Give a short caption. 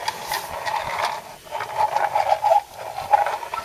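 Toy truck's wheels rolling and scraping along a hard floor as it is pushed by hand.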